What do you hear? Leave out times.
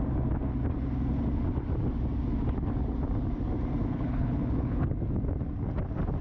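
Fishing boat's engine running steadily, with wind buffeting the microphone.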